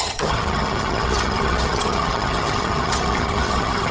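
Film projector running: a steady mechanical whir over a low hum, with a few clicks as it starts and faint ticks throughout.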